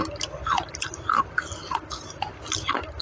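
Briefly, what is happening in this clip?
Crunching and chewing of hard, dry clay roti pieces right at a clip-on microphone.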